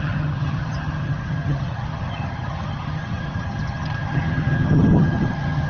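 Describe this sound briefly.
Freight train cars rolling past at a distance.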